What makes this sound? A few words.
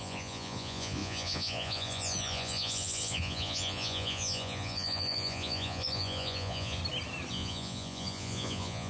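birds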